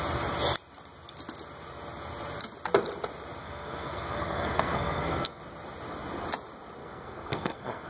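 A steady mechanical noise cuts off abruptly under half a second in. Then come scattered light clicks and knocks of hands working on coolant hose clamps and plastic parts in a car's engine bay.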